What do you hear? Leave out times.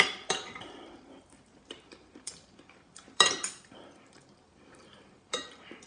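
Metal spoon and fork clinking and scraping on a ceramic dinner plate while eating rice and soup.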